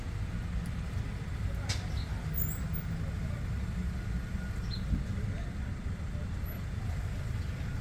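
A low, steady outdoor rumble with a faint click about one and a half seconds in.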